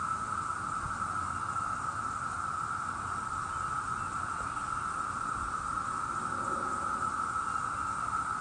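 Chorus of many Brood II periodical cicadas (Magicicada) singing at once: a loud, unbroken buzzing drone held at one pitch.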